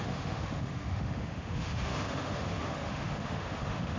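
Sea waves washing ashore, with wind buffeting the microphone as a steady low rumble; a brief louder wash of surf comes about one and a half seconds in.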